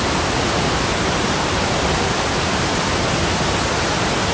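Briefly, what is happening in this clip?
Floodwater pouring out of a dam's spillway outlets: a steady, even rushing of water.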